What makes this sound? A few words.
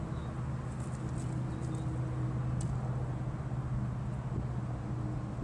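motor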